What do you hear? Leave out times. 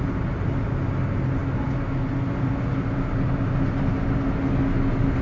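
Steady low drone of a ferry's engines, a constant hum over a rushing noise, swelling slightly now and then.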